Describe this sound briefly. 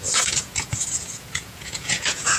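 Cardboard CD gatefold sleeve being handled and opened: card sliding and scraping against fingers.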